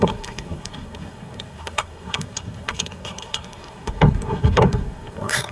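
Fishing rods and a spinning reel being handled in a plastic kayak: irregular light clicks and taps, with a few louder knocks about four to five seconds in and another just before the end.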